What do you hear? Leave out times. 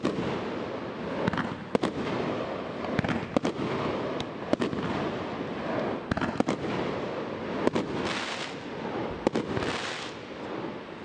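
Consumer fireworks cake, a 19-shot 1.2-inch battery, firing shot after shot.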